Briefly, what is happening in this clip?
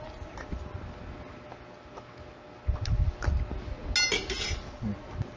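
Tableware clinking while eating.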